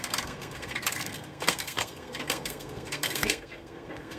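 Food vending machine delivering a small metal can: a string of sharp metallic clinks and knocks as the can is handled in the delivery bin and pulled out through the push flap.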